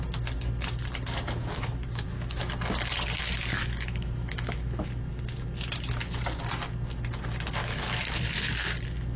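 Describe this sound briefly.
Foil-paper trading-card pack wrapper crinkling and tearing in three louder bursts, with quick small clicks of cardboard cards being flicked through in between. A low steady hum runs underneath.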